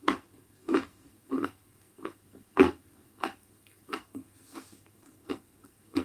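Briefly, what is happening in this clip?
A hard white chalky chunk being bitten and chewed close to the mouth.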